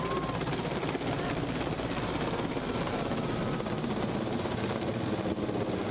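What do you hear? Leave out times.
Military helicopter flying overhead, its rotor and engine noise running steadily throughout.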